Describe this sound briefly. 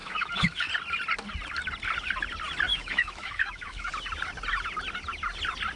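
A flock of meat chickens (white broilers) in a pen, many birds clucking and calling at once in a steady, busy chatter.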